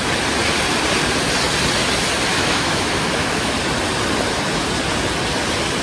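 Steady rushing noise of wind and sea surf, even and unbroken.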